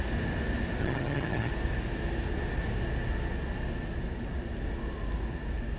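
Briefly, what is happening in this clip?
British Rail Class 09 diesel shunter running, its English Electric six-cylinder engine giving a steady low rumble.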